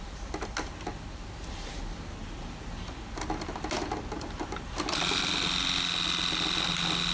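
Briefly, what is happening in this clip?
A few sharp button clicks on a LEGO Technic Control Center.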